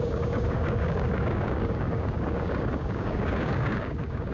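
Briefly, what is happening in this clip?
Polaris Ranger utility vehicle's engine running under way, its speed rising and falling repeatedly, with rushing driving noise.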